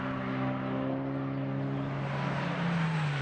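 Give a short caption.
Volkswagen Golf 5 GTI's turbocharged 2.0-litre four-cylinder running hard as the car passes on a race track, with tyre and wind rush.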